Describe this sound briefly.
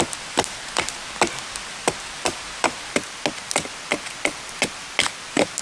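Hatchet chopping into a fallen log, cutting a notch: a series of sharp single blows of steel biting into wood.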